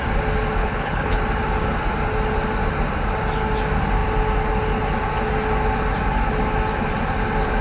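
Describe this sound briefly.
E1000-series electric power car of a push-pull express train setting off slowly.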